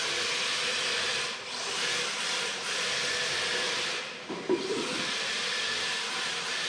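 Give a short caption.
MST-chassis electric RC drift car driving on a tiled floor: its hard drift tyres hiss as they slide, over a faint motor whine, the noise coming in stretches with short breaks as the throttle is worked.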